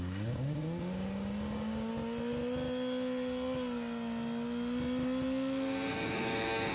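Sport motorcycle engine revved hard and held at high revs, its pitch creeping slowly upward, then climbing higher with a rougher, hissing edge about five and a half seconds in.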